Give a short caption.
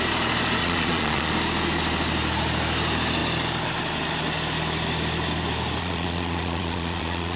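John Deere 5045D tractor's three-cylinder diesel engine running steadily as it drives a Shaktiman rotavator through mud, puddling a flooded paddy field.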